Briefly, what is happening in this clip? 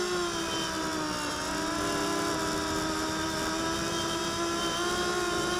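FPV quadcopter's electric motors and propellers whining steadily, the pitch rising and falling with the throttle.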